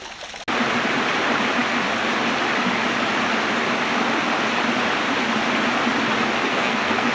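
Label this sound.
water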